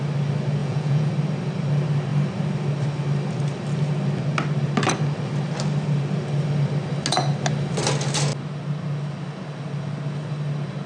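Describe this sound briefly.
Kitchen cooking sounds: a steady low hum under a handful of clinks and clatters of pots and dishes, with liquid sloshing and being poured.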